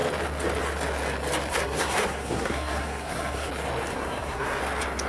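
Hand-held propane torch burning with a steady rushing noise as its flame is held on painted sheet steel, with a few short scrapes of a scraper on the blistering paint.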